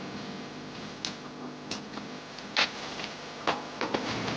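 A handful of light, sharp clicks and taps from a small hand tool working against the plastic and metal palm rest of a Huawei Matebook D 14 laptop as parts around the touchpad are lifted. The loudest click comes about three seconds in, with a short scrape near the end.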